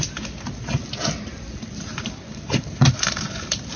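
Sticky slime being stretched and kneaded by hand: scattered wet clicks and squelches, the loudest about three seconds in.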